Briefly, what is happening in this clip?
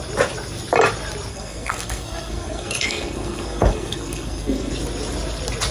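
Meat cleaver chopping whole raw chickens into pieces, blade striking through meat and bone into a wooden chopping block.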